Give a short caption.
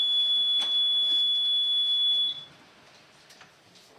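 Tatra T6A5 tram's door-closing warning tone.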